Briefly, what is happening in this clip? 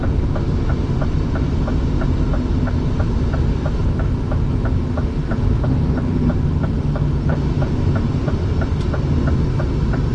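Scania prime mover heard from inside the cab while driving: a steady engine and road rumble.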